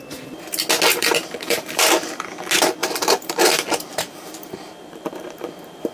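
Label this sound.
screwdriver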